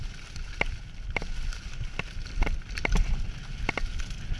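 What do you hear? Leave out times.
Mountain bike ridden fast along a muddy woodland trail: steady wind buffeting on the microphone, with frequent irregular clicks and knocks as the bike rattles over bumps and roots.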